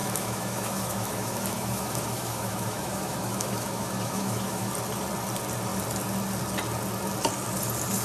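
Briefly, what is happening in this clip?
Marinated duck meat sizzling on a round tabletop grill grate, with a steady low hum underneath.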